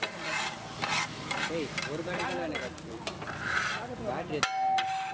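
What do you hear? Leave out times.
Kothu parotta being made on a flat griddle (tawa).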